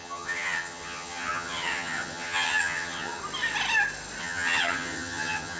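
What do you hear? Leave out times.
Several birds calling over and over in the wild, short, mostly falling calls overlapping one another.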